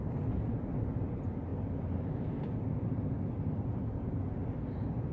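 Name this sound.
car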